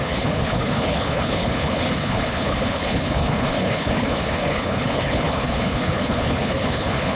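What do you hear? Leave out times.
Small waterfall pouring over a ledge into a pool: a steady, even rush of falling water.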